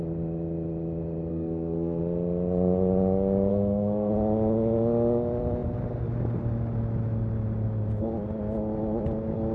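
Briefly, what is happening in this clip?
Triumph Street Triple RS 765's inline three-cylinder engine through an SC Project S1 exhaust, recorded on board while riding. Its pitch rises and falls as the throttle is opened and eased off.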